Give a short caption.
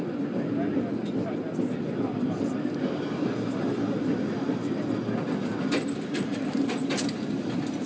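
San Francisco cable car running along its rails, a steady rumbling clatter heard from on board.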